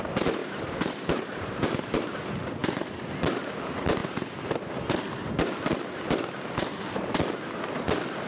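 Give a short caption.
Slooijer 19-shot fireworks cake firing.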